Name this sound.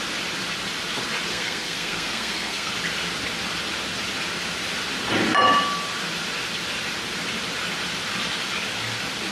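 hiss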